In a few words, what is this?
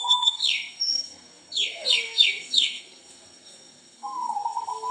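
dove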